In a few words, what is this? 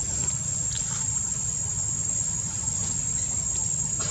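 insects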